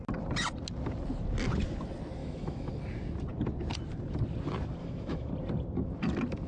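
Irregular clicks and knocks from a baitcasting rod and reel being handled aboard a fishing kayak, over a steady low rumble.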